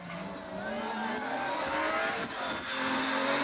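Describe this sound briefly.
BMW 3 Series (E36) race cars passing one after another, engines revving hard with the note climbing and dropping over and over, and tyres squealing as the cars slide through hairpins. The sound breaks off abruptly a couple of times.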